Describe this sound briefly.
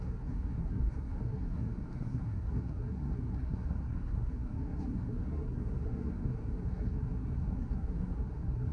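Cabin noise of a Boeing 737 MAX taxiing, its CFM LEAP-1B turbofan engines at low taxi thrust: a steady rumble with a low hum, heard from inside the cabin.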